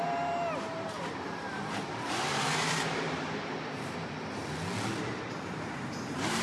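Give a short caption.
Monster truck engines (supercharged V8s) running and revving as several trucks drive around a dirt arena, the pitch rising and falling, with louder revs several times.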